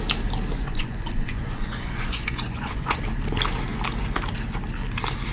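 Close-miked chewing and crunching of crispy seasoned fries dipped in cheese sauce, in a steady rhythm of about two chews a second with many small crisp clicks.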